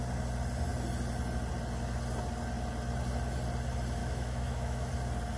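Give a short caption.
Caterpillar 301.6 mini excavator's diesel engine running.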